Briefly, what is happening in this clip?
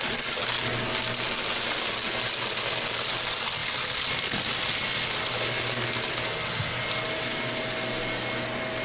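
Gray Shark vacuum running with its brushroll on over a mess of small scattered pieces.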